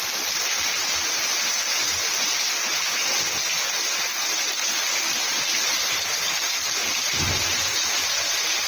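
Steady heavy rain: an even, unbroken hiss of rain falling on grass and paving, with water running off the edge of a roof.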